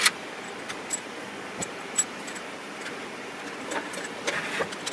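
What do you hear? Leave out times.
Small metal parts clinking and scraping as a cast iron back plate, screws and a screwdriver are handled on a four-jaw lathe chuck: scattered light clicks.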